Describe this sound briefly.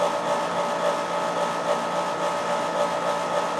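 A motor-driven blower running steadily, with a constant hum over an even whir.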